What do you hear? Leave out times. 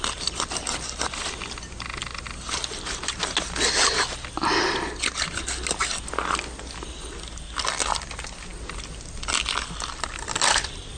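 Knife cutting open the belly of a large catfish and hands pulling out its fat and innards.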